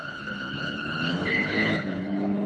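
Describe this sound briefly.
Ford Focus ST hard-cornering through an autocross course.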